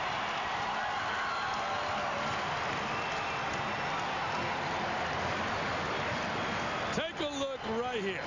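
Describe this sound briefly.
Home basketball crowd cheering in a continuous loud roar of many voices, with whoops through it, in reaction to a long three-pointer that has just gone in.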